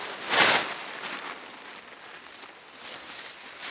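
A large waterproof sheet being shaken out and spread over dry leaves, its fabric rustling and crinkling. There is a loud rustle about half a second in, then quieter rustling, with rustles of leaf litter underfoot.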